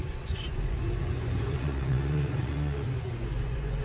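A low steady rumble, loudest around the middle, with a faint pitched hum that rises and falls over it. A short faint click sounds about half a second in.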